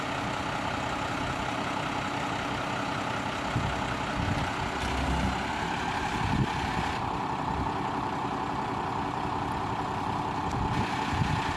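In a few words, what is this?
diesel engine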